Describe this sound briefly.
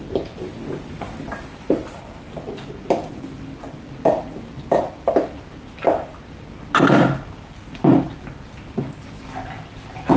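Spoons stirring batter in mixing bowls: scattered scrapes and clinks of a spoon against a stainless steel bowl, with wet stirring as liquid is poured a little at a time into a chocolate mixture.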